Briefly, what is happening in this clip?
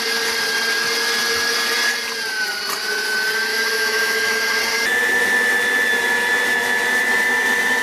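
Electric meat grinder mincing beef and onion: a few knocks.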